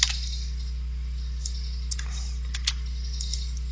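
A few sparse clicks of a computer keyboard and mouse: a quick cluster of three or four at the start, then single clicks every half second or so, over a steady low electrical hum.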